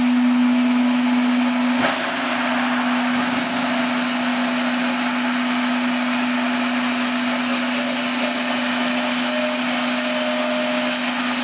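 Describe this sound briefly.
Vacuum homogenizer emulsifier mixer running with water in its 200-litre vessel: a steady motor hum with one strong pitch over a hiss.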